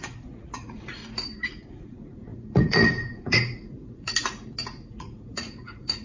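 A metal spoon clinking and scraping against small ceramic bowls as chopped vegetables are tipped and scraped out into a mixing bowl. It is a quick, irregular series of sharp clinks, with two louder ones about three and three and a half seconds in.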